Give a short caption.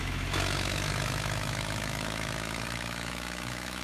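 Low, steady sound of a diesel tractor engine idling.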